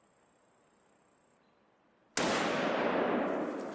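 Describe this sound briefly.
A few light clicks.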